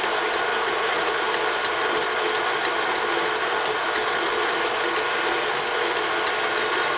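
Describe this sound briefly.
Tilt-head stand mixer running steadily at medium-high speed, its wire whisk beating egg whites in a stainless steel bowl into meringue: an even, unbroken motor whir.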